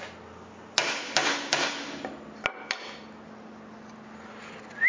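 A series of sharp wooden knocks and clatter as the strips of a half-lap miter muntin assembly are handled and pressed together on a table saw's metal top. Near the end comes a short high squeak that rises, then falls, in pitch.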